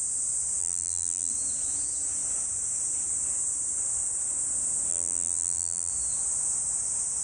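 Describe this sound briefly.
A chorus of insects giving a steady, high-pitched continuous drone.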